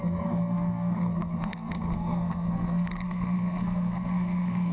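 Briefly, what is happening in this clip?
Small motorboat's engine running at speed across choppy water, its pitch dipping and recovering several times, over the rush and splash of water along the hull.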